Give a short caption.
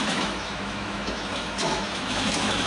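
Sewing machine running, a steady low hum with irregular clacks and knocks from its mechanism.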